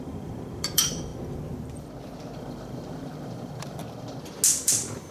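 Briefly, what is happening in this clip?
Metal spoon clinking against a small glass bowl while stirring a sauce.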